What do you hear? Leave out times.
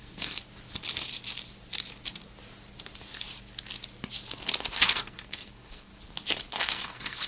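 Magazine pages being turned one after another, each turn a short, faint rustle of paper, about ten in all.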